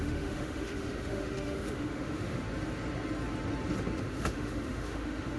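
Car driving, heard from inside the cabin: a steady low rumble of engine and road noise, with one sharp click a little before the end.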